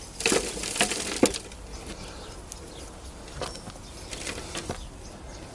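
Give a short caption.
Hands digging and rummaging through compost in a potato pot.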